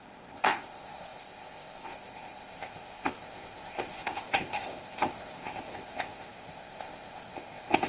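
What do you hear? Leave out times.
Hands unpacking a boxed hair straightener: cardboard and plastic packaging knocking and clicking as it is handled.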